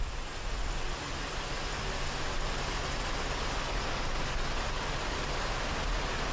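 Steady rushing roar with a deep rumble underneath, from the erupting Kirishima volcano and wind buffeting the microphone.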